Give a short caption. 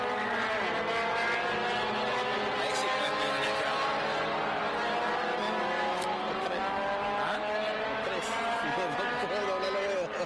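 A motor vehicle's engine running steadily, its pitch climbing slowly over and over, as when it accelerates.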